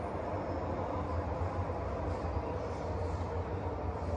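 Metro-Cammell M-Train electric multiple unit heard from inside the carriage while it runs along the line: a steady low rumble and running noise of wheels on rail with a constant low hum.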